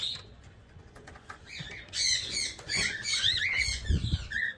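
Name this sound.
parrots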